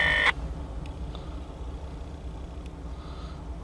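A railroad scanner radio's loud, shrill tone cuts off sharply about half a second in. It is followed by a low steady rumble from the CSX locomotive creeping slowly toward the crossing.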